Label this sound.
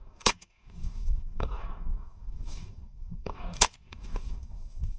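rifle shot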